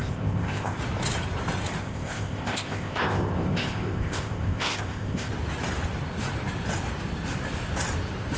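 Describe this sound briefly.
Freight train of covered hopper wagons rolling past: a steady rumble of steel wheels on the rails, with a run of sharp clickety-clack clicks from the wheelsets.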